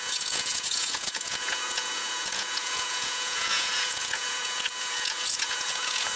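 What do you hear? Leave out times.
Hand chisel paring and scraping the corners of 3/4-inch plywood parts, a long run of short scraping strokes, to square up the round corners left by the CNC end mill. A faint steady whine sits underneath.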